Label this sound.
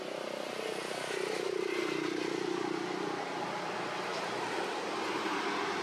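vehicle engine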